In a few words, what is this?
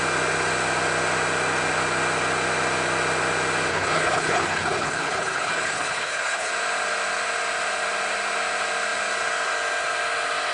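milling machine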